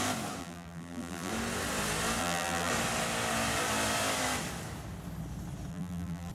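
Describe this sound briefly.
Camaro Z28's 5.7-litre LT1 V8 revved hard through a burnout at the drag strip.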